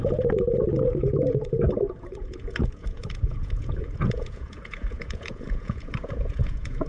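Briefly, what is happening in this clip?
Underwater sound through a camera housing: a muffled low rumbling and gurgling of water moving past the camera.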